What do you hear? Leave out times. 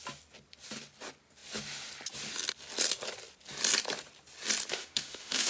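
Hands squeezing and kneading slime.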